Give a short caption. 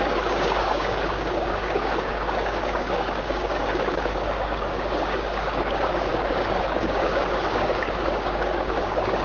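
Steady noise of a turbulent stream: fast-flowing water running evenly.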